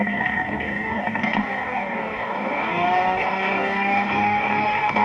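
Electric drive motor of a battery-electric converted Massey Ferguson 35 tractor spinning up from a standstill as it pulls off with the plow. A single knock comes about one and a half seconds in. About two and a half seconds in, the motor's whine rises in pitch, then holds steady and climbs slowly as the throttle is opened fully.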